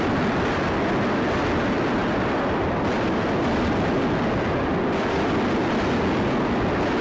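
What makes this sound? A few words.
roar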